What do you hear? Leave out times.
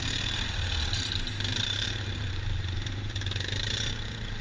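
Quad ATV engine running steadily at low speed.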